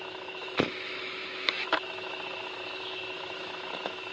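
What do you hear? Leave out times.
Steady machine hum with a couple of fixed tones, broken by a few sharp clicks.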